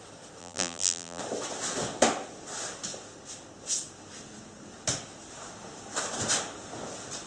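Nunchaku being swung and caught through a combination: a run of irregular swishes through the air and sharp knocks, the loudest about two seconds in and again about five seconds in.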